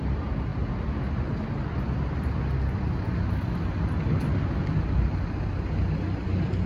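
Steady low rumble of urban outdoor background noise, with no clear single event standing out.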